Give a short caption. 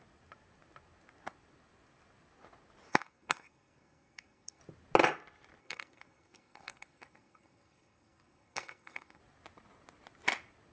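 Clear plastic packaging crackling and clicking as it is slit with a craft knife and pulled open by hand: irregular sharp crackles.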